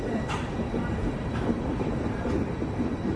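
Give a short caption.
Trenitalia Intercity passenger train rolling along the platform.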